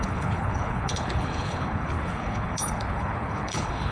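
A few light clicks and taps from gloved hands working at a car battery's terminals and cables, over steady background noise.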